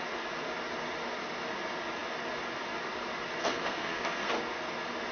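Slide projector fan running with a steady whir, and a few sharp clicks about three and a half seconds in as the projector changes slides.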